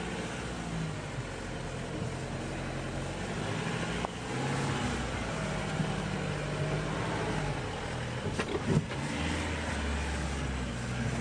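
Iveco EarthCruiser 4x4 truck's diesel engine running at low revs as it crawls through a deep rut, the revs shifting up and down slightly. A few sharp cracks come about eight seconds in.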